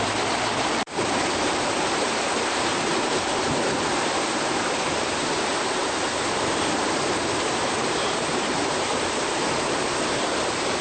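Running water rushing steadily. It drops out for a moment about half a second in, then carries on unchanged.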